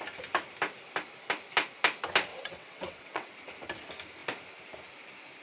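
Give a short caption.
Metal spoon knocking and scraping against a steel kadai while stirring a thick curry.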